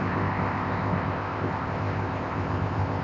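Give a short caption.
Steady road traffic.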